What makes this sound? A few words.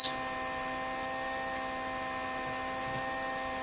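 duckling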